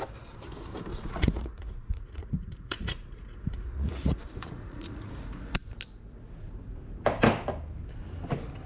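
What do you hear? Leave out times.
Hand ratchet and socket doing up bolts in a jet ski's plastic body panels: irregular ratchet clicks, metal clinks and knocks of tools and parts.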